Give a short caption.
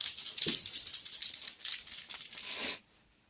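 A cat play-fighting.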